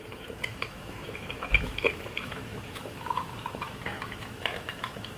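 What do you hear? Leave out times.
Close-miked mouth sounds of chewing soft lasagna: quiet, wet clicks and smacks.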